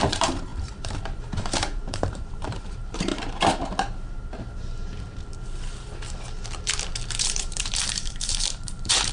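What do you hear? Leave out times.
Foil-wrapped hockey card packs crinkling and rustling as they are pulled from a cardboard retail box and stacked.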